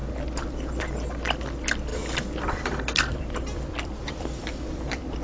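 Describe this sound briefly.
A person chewing a mouthful of food close to the microphone: faint, irregular wet mouth clicks and smacks.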